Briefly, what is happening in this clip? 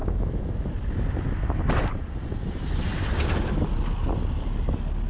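Wind buffeting the microphone over the steady rumble of a moving vehicle.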